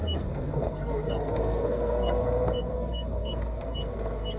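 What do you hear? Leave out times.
Turbocharged flat-four of a 2013 Subaru WRX STI, heard from inside the cabin through a Milltek cat-back exhaust with an aftermarket header.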